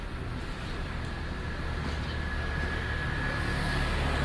太麻里街74-78號, Tavualje St., Taimali Township - Small town street
Morning street, Traffic sound, Bird cry, Seafood shop, Small town street
Binaural recordings, Sony PCM D100+ Soundman OKM II
Taitung County, Taiwan, 13 April 2018